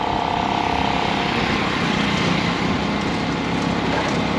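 Street traffic noise with a small engine running close by; a steady tone in the mix fades out about one and a half seconds in.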